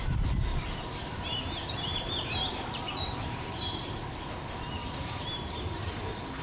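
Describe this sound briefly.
Bulbul calling: groups of short, high chirping notes come in several bursts.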